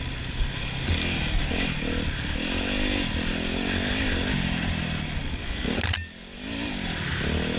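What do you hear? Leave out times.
Enduro motorcycle engine ridden off-road, its revs rising and falling continually.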